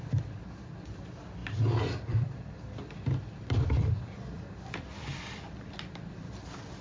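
Plastic paint tubes and bottles handled on a wooden tabletop: rubbing and sliding against the wood, with a few knocks as they are set down. The loudest is a sharp knock about three and a half seconds in.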